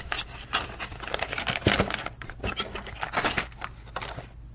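Hands handling cardboard packaging and a clear plastic bag: an irregular run of rustles, scrapes and clicks that eases off briefly near the end.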